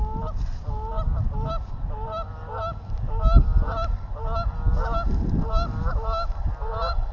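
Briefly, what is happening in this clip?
A flock of geese honking: many overlapping calls that keep on without a break.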